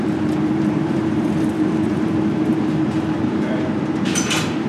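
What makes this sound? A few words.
hammer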